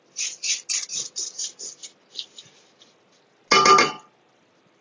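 Spatula scraping the sides of a stainless-steel stand-mixer bowl to free stuck cookie dough: a run of soft, quick strokes, about three or four a second, that thin out, then one loud ringing metallic clink about three and a half seconds in.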